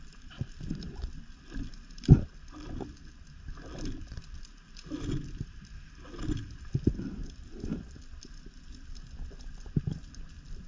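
Underwater sound from a camera carried by a spearfishing diver swimming over the seabed: irregular low whooshes of water moving past the housing, with a sharp knock about two seconds in and another near the end.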